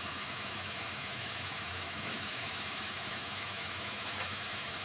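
Ground masala paste frying in hot oil in a steel kadai: a steady, even sizzle.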